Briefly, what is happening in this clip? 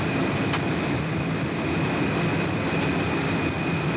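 Boeing 747 cabin noise from the jet engines: a steady rumble with a thin whine on top.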